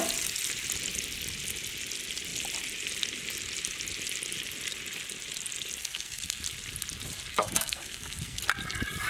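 Butter and cooking oil sizzling in a hot iron tava griddle: a steady frying hiss with fine crackles. Near the end a metal spatula scrapes across the pan as it spreads the fat.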